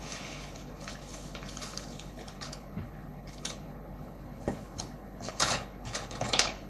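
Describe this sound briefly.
Paper pattern being handled on a table.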